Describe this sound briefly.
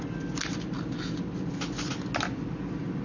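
A screen-cleaning wet-wipe packet being torn open and handled: a few short, crisp crinkles and rips, over a steady low hum.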